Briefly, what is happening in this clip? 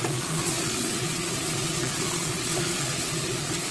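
Chicken pieces sizzling as they fry in a pot with oyster sauce, stirred with a wooden spatula, over a steady low hum.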